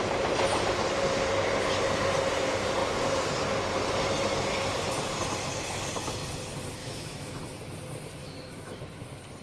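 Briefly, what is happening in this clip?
A train approaching along the line and passing.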